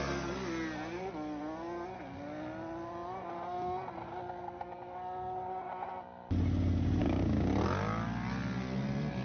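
Can-Am Renegade X xc quad and a rival ATV launching at full throttle from a standing start, engine pitch climbing and stepping up through gear changes as they pull away down the road. About two-thirds in, a sudden cut to a louder, closer engine revving, its pitch dropping and then climbing again.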